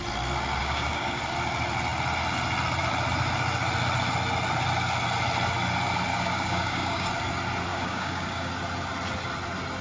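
Tractor diesel engine running steadily under load as it pulls a round baler.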